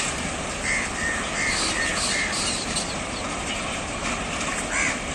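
A crow cawing, about five short caws in quick succession starting about a second in and one more near the end, over steady low background noise.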